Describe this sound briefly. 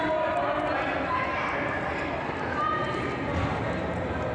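Indistinct voices echoing through a large concrete concourse, with footsteps on the hard floor.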